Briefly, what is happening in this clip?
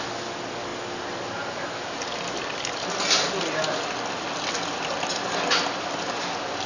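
Kitchen ambience: indistinct background voices over a steady hiss of running tap water, with a few sharp clicks and knocks.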